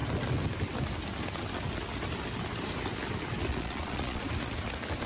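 Heavy rain falling on a tarp overhead: a loud, steady hiss with a low rumble underneath.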